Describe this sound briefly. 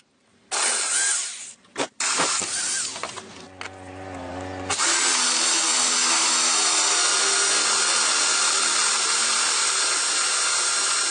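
Electric drill with a large twist bit drilling through a steel bar, a steady motor whine in several stretches broken by abrupt cuts.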